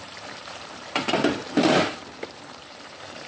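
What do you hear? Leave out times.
Metal cookware clinking and clanking.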